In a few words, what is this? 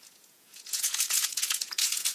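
cat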